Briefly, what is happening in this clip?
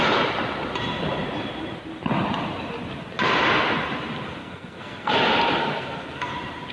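Badminton racket strings striking shuttlecocks in a drill.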